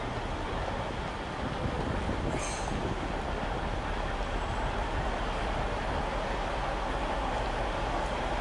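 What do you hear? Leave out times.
Street ambience.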